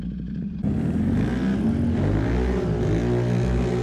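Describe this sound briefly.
Can-Am Renegade XMR 1000R ATV's V-twin engine idling.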